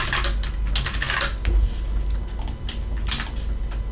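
Computer keyboard typing in quick bursts in the first second and a half, then a few scattered single clicks from the keyboard and mouse.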